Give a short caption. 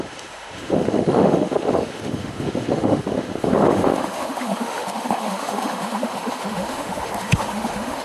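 Shallow mountain stream running over stones, a steady rush of water.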